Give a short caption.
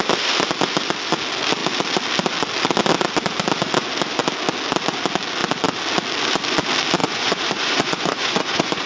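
Fireworks display going at full pace.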